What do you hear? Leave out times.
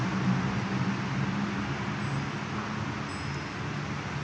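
Church room ambience during a lull in the Mass: a steady low hum and hiss.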